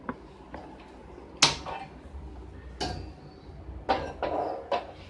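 Clicks of a hand-held gas lighter at a gas stove burner and clanks of a stainless steel saucepan being set on the burner grate: about half a dozen separate sharp strikes, the loudest a little under two seconds in.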